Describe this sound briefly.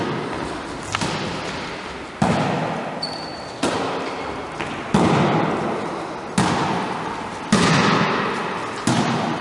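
Volleyball struck with both hands in overhead passes, batted back and forth over the net.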